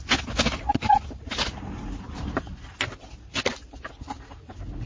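Wax crayons clicking and rattling in a clear jar as a hand picks through them, then crayons scraping on paper, with irregular light clicks throughout.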